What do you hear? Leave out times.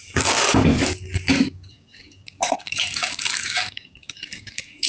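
Close handling of a bread sandwich on a ceramic plate: the bread crackles and tears in short, irregular bits, with now and then a light clink against the plate.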